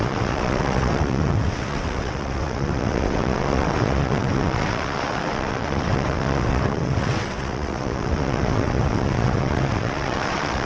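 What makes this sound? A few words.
wind noise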